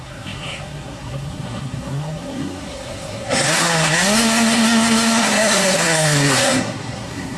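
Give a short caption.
Engines of classic cars idling in a queue.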